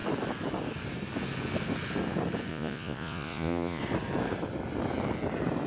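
Paramotor's backpack engine and propeller running steadily at takeoff power as the pilot lifts off and climbs out.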